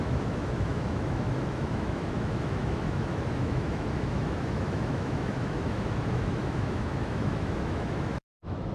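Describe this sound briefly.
Mountain river running over rocks: a steady rushing of water.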